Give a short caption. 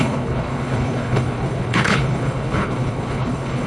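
A few light clicks of a metal fork against a plate while a forkful of stuffed sweet potato is taken.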